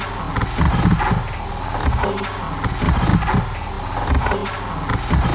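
EVP recording from an After Life ghost box played back slowed down: low, garbled, irregular pulses of sound with no clear words.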